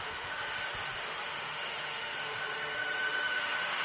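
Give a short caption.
F-22 Raptor's twin Pratt & Whitney F119 turbofans running at taxi power as the jet rolls past.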